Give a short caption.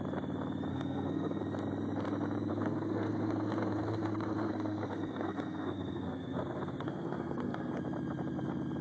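2005 Big Dog Ridgeback motorcycle's V-twin engine running under way.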